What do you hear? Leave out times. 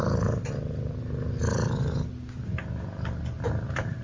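Domestic cat purring.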